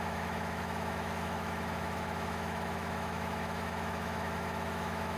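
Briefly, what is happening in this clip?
Electric-motor piston air compressor (WALTER GK 880-5.5/500 P) running steadily under load as it pumps up its 500-litre tank.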